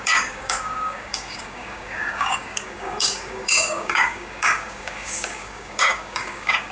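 Metal spoon clicking and scraping against a ceramic plate while stirring mayonnaise and tomato ketchup together: faint, irregular light clicks.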